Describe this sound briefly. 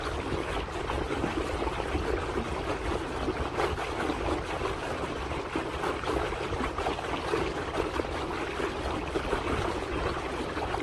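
Water lapping and splashing against the hull of a slowly moving electric boat on choppy water. It makes a steady wash with a low rumble underneath.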